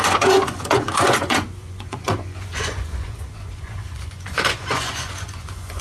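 Domestic sewing machine stitching for about two seconds, backstitching at the end of a stitch line to lock the stitches, followed by a few sharp clicks as the machine is stopped and worked.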